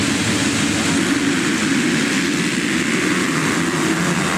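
A full field of motocross bikes launching from the start at full throttle, many engines running together as the pack races past close by.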